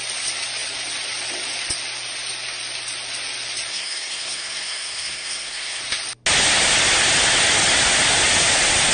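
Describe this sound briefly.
Hail and rain pelting down hard in a hailstorm: a dense, steady hiss.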